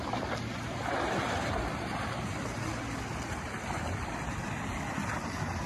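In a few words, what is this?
pool water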